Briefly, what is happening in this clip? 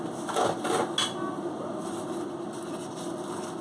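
Metal kitchen tongs clicking and clattering against a frying pan and a plate.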